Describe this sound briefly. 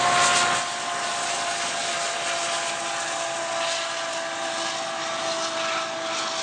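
Two CN diesel locomotives hauling a double-stack container train approach and grow louder, with a steady whine over the engine noise.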